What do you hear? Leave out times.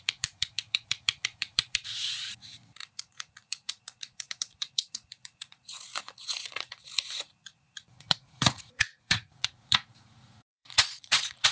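Rapid, rhythmic clicks and snips of hard plastic: flush-cut nippers snipping model-kit parts from the sprue, plastic parts bags rustling, and building bricks snapping together, cut into a beat with a few short pauses.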